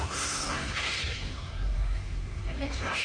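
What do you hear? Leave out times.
Forceful, hissing breaths of a lifter straining through bench-press reps with a 225-pound barbell, about five sharp exhales in short bursts.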